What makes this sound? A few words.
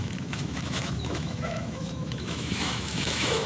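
dog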